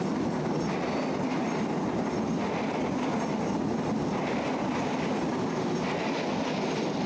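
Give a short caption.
Passenger train's coaches rolling past close by: a loud, steady rumble and rattle of wheels on rail.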